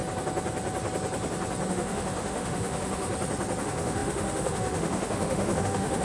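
A steady engine drone with a constant whine.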